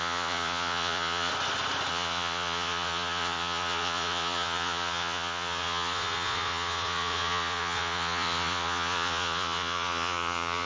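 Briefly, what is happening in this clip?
Walk-behind power tiller with a reaper attachment, its engine running steadily at working speed while the cutter bar mows standing wheat.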